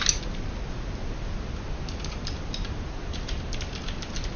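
Computer keyboard typing: runs of key clicks at the start and again through the second half, with a pause of nearly two seconds between them.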